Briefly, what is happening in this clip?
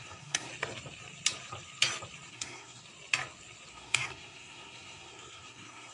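A cooking spoon clicking and scraping against a wok while vegetables and tofu are stirred, over a steady low hiss.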